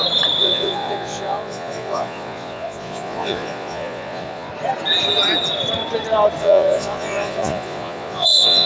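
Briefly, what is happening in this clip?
Busy wrestling-tournament arena.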